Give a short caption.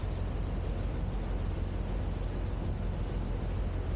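Boat engine running steadily under way, a constant low drone with an even hiss over it.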